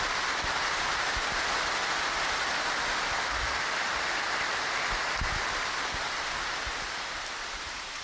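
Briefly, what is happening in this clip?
Heavy rain pouring steadily.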